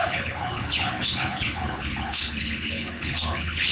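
Needle and embroidery thread pulled through plastic canvas mesh, making short scratchy rasps about once a second as each stitch is drawn. Faint chirps sound in the background.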